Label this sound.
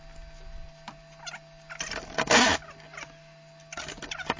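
impact driver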